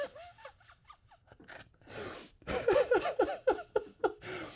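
A man laughing into his hand: a few short giggles at the start, then a burst of quick, pitched laugh pulses in the second half.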